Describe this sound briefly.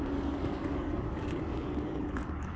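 Kick scooter rolling over sidewalk pavement, its wheels and frame rattling with frequent clicks and knocks, over the noise of street traffic.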